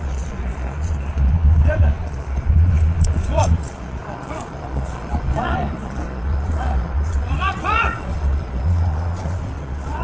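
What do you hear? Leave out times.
A football being kicked several times, each a sharp knock, amid players' shouts and calls during a small-sided football match.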